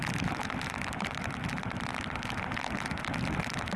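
Wind buffeting the microphone and water rushing and splashing past the hull of a sailing yacht heeled under sail, with spray breaking off the bow; a dense, crackling rush with a steady low rumble beneath.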